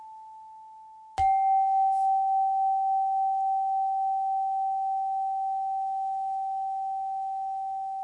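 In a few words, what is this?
chime tone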